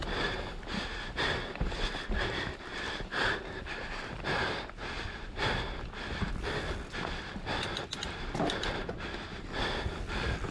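Mountain biker breathing hard and fast from the effort of a race stage, one quick breath after another, over a low rumble of tyres and wind on the microphone. A few sharp clacks, likely from the bike, come about two thirds of the way in.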